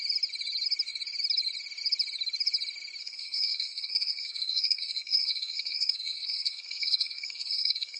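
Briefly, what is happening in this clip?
Chorus of insects: a steady high-pitched buzz with a faster, regularly pulsing trill above it, running on without a break.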